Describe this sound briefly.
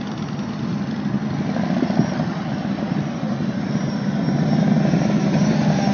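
Quadcopter drone's propellers humming steadily, with a thin high motor whine over the hum.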